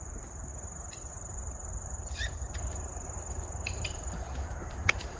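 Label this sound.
insect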